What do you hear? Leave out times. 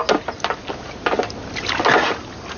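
Wooden rowing boat being rowed: oars dipping and splashing in the water at an uneven pace, with water trickling and sloshing between strokes.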